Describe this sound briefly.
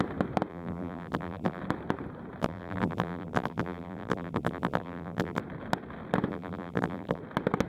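Fireworks display: shells bursting in rapid succession, a continuous stream of sharp bangs and crackles overlapping one another.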